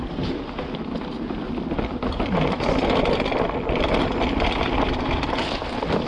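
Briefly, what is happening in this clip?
Mountain bike rolling over a rough trail: steady tyre and wind noise with frequent irregular knocks and rattles from the bumps.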